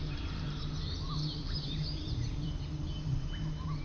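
Small birds chirping, many quick rising notes overlapping one another, over a steady low hum.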